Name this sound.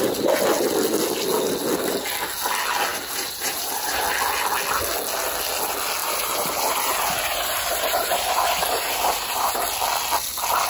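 hose spray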